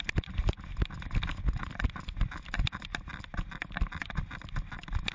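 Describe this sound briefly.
American Staffordshire Terrier running with a camera strapped to its back.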